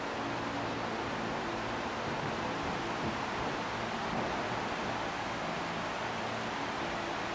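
Steady hiss of background noise with a faint low hum, and a soft thump about four seconds in.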